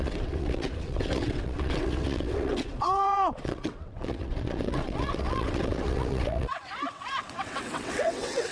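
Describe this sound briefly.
Wind buffeting the camera microphone and rumble from a mountain bike riding fast over a dirt trail, loud and unsteady.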